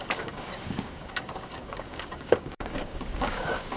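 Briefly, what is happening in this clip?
Hand ratchet wrench clicking in short, irregular runs as a bolt on a solar panel's Z-bracket mounting foot is tightened.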